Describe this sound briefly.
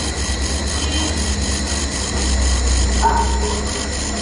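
IPG LightWELD XR handheld fiber laser welder with wire feeder welding a stainless steel exhaust tube.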